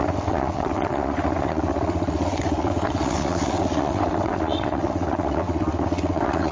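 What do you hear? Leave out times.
Motorcycle engine running at a steady speed while riding, heard from on the bike.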